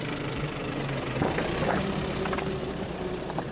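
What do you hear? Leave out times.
Nissan Navara 4x4 ute's engine running at low revs as it crawls over creek-bed rocks, with occasional knocks of tyres and suspension on stone.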